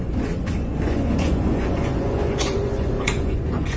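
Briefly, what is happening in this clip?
A person chewing food close to the microphone, with wet mouth smacks and clicks at irregular intervals.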